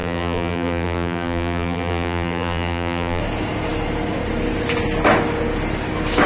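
Construction-site ambience: a steady machine hum over background noise, with a few sharp knocks starting about four and a half seconds in.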